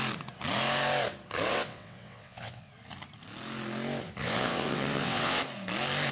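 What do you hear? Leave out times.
Mud bog truck's engine revved hard over and over.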